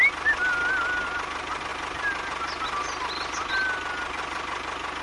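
Tractor engine running steadily with a rapid low knock. Birds chirp a few times over it.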